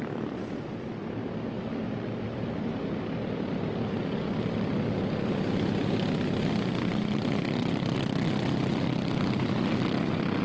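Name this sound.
race kart engines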